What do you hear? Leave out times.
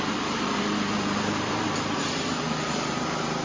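Craftsman LT1000 lawn tractor engine running on a newly fitted replacement carburetor as the tractor is test-driven.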